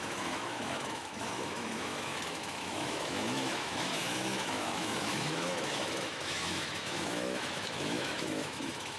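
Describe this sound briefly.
Enduro dirt bike engines revving hard under load on a steep climb. The pitch surges up and drops again over and over as the throttle is blipped.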